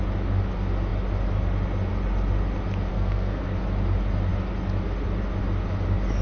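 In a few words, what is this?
motor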